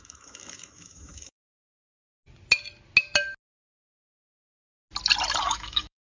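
A metal spoon clinks three times against a drinking glass while stirring liquid in it. Near the end the liquid is poured from the glass into a steel bowl of milk, a brief pouring splash of about a second.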